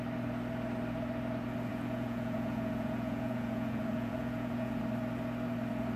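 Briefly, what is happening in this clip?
A steady low machine hum with a few fixed tones.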